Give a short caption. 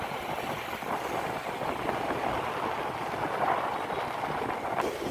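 Steady wind and road noise from a moving motorbike, with wind rushing over the microphone.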